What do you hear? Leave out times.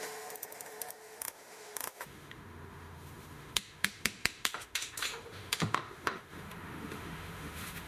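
Hammer blows on metal at an anvil, striking the old brass hammer head: a dozen or so separate sharp, ringing strikes at irregular intervals.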